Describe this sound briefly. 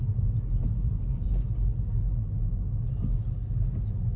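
Steady low rumble of a car being driven, heard from inside the cabin, with a few faint clicks.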